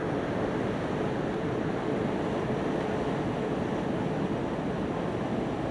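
Steady rushing noise of wind and ship machinery on a cruise ship's upper deck as it docks, with a faint steady hum that fades out about two-thirds of the way through.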